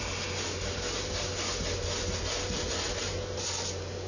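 Bristle brush scrubbing oil paint onto canvas in repeated rasping strokes, about two a second, working the colour over the white ground.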